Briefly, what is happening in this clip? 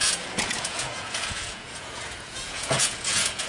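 Trampoline springs and frame creaking and rattling in short clicks as wrestlers move on the mat.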